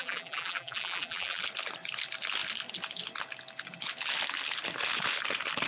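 Crinkly packaging rustling and crackling in irregular bursts as an item is unwrapped by hand, louder and busier in the last couple of seconds.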